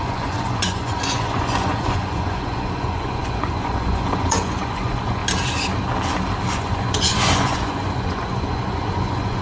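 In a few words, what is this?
chopsticks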